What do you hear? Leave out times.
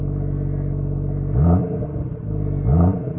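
BMW M140i's 3.0-litre turbocharged straight-six running on its standard factory exhaust, heard at the tailpipes.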